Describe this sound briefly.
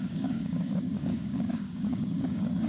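Steam-hauled train running, a loud steady rumble with no clear beat.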